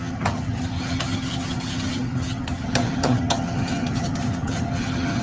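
Shaving brush working lather over the beard, faint soft brushing strokes, a little fuller in the second half, over a steady low hum.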